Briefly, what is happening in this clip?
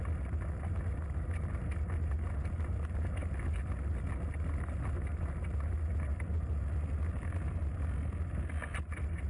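Steady low rumble of wind buffeting a bicycle-mounted GoPro's microphone as the bike rolls along a paved road, mixed with road noise from the ride, with a couple of faint clicks.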